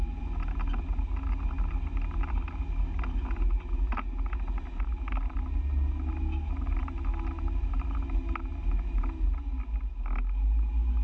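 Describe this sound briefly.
Lifted off-road vehicle's engine running at low speed as it crawls up a rocky dirt trail, a deep steady rumble with frequent short knocks and rattles as it rolls over rocks.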